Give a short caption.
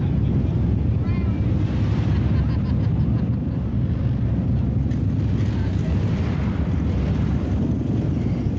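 Lifted mud-bog pickup's engine running loud and steady as the truck churns through a mud pit, with spectators shouting now and then over it.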